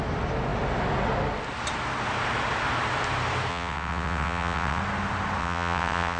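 Cadillac 4.6-litre 32-valve Northstar V8 idling steadily: a low, even hum under a broad hiss.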